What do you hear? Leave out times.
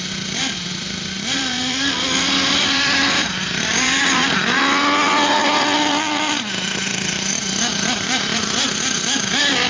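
Small nitro RC monster truck engine revving up and down over and over.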